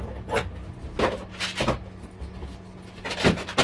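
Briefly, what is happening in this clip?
Irregular knocks and clatter of glass jars, plastic parts bins and boxes being set onto plywood shelves, over a faint steady low hum.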